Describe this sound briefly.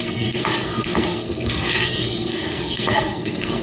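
Wooden spatula stirring chicken and macaroni in a stone-coated pot: irregular scrapes and light knocks of the spatula against the pot.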